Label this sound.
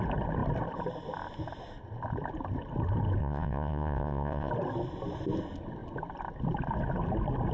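scuba regulator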